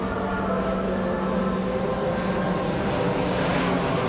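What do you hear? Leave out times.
A voice singing slow, long-held notes.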